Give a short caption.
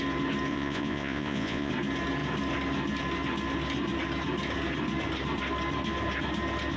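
A 26 hp Hussain Company 'kala engine', a single-cylinder stationary diesel, running steadily with an even, rhythmic mechanical clatter.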